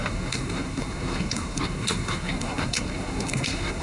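Eating noodle soup up close: chewing and biting, with scattered small sharp clicks. Right at the start a utensil gives a light ringing clink against a bowl.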